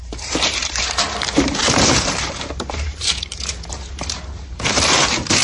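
Cardboard box and foam packing sheets rustling and crinkling as the box is unpacked by hand, with a louder crackle about one and a half seconds in and louder rustling near the end.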